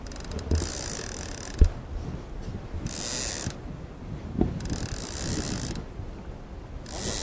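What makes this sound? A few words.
fishing reel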